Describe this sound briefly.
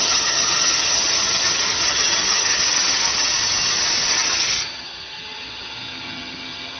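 A power tool running steadily and loudly.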